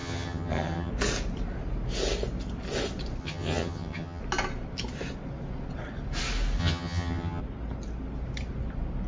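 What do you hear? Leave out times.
A person eating instant noodles with chopsticks: short sharp slurps and chewing.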